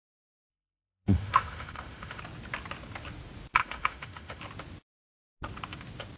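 Typing on a computer keyboard: a run of quick key clicks starting about a second in, breaking off to dead silence for half a second near the five-second mark, then resuming.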